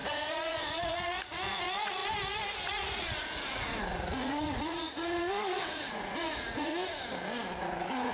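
Team Associated SC8 nitro short-course R/C truck's small glow engine running hard. Its high buzz rises and falls over and over as the throttle is worked around the track.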